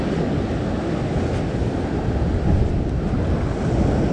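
Ocean swell surging and washing against a rock ledge, a steady rushing wash, with wind buffeting the microphone.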